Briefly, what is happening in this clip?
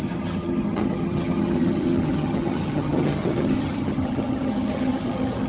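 Inside a 1996 Tube stock car, the GTO traction inverter and motors whine with several tones gliding slowly down in pitch as the train slows, over a steady low hum. The wheels knock over rail joints several times in the first two-thirds.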